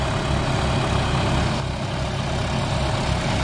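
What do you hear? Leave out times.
Diesel tractor engines running steadily under load as the tractors work an implement through a flooded, muddy paddy field.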